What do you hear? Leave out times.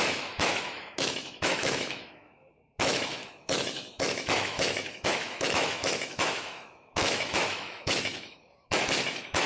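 100-shot firework cake firing its shots in quick succession.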